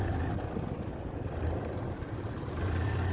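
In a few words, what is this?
motorcycle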